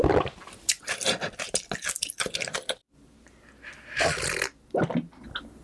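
Close-miked mouth sounds of drinking from a glass: gulps and swallows with wet mouth clicks. The sound drops out briefly about two and a half seconds in, then gulping starts again.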